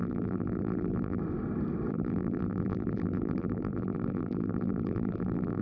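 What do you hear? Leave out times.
Steady rumble of wind and tyre noise on a bicycle-mounted action camera riding at about 20 km/h, with a faint steady whine of a few tones.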